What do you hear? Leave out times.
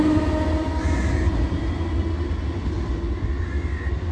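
British Rail Class 313 electric multiple unit accelerating out of the station, its traction motors whining and rising steadily in pitch.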